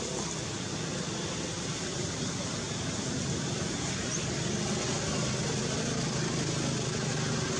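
A motor engine running steadily, its low hum getting a little louder from about four seconds in.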